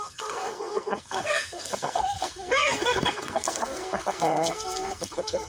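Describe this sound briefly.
Kabir and Rhode Island Red chickens clucking softly as they feed, a few short calls at a time.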